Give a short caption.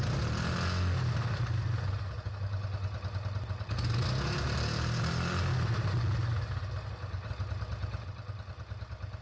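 2017 Hero Glamour FI's 125 cc single-cylinder four-stroke engine heard at the exhaust outlet, revved again and again with short throttle blips that rise in pitch and fall back toward idle between them.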